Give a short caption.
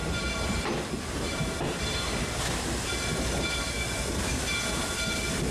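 Susquehanna 2-8-2 steam locomotive #142 and its passenger coaches rolling past at close range, wheels clicking over the rail joints, with the locomotive's steam hissing in bursts.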